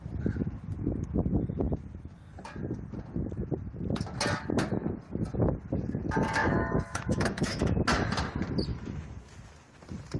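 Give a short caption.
Irregular clanking, knocking and rattling of sheet metal as a condenser unit's top fan grille, with the fan motor and blade hanging from it, is worked loose and lifted off.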